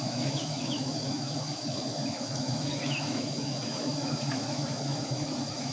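Steady low hum of a swarm of giant honeybees (Apis dorsata) around their comb in smoke, with a thin steady insect drone above it. A few short falling bird chirps come about a second in, again a couple of seconds later, and near the end.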